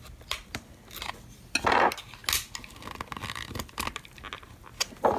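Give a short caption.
Thin knife blade working inside the seam of a plastic power bank case, raking through the glue and double-sided tape that hold the battery.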